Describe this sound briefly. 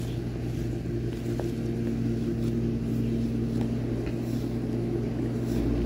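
Steady low electrical hum, as from a household appliance's motor.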